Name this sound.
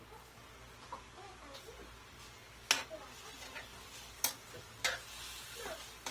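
ladle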